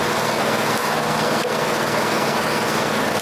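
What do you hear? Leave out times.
A small engine runs steadily throughout, with irregular sharp knocks of a knife and cleaver striking a thick chopping block as fish is cut into steaks.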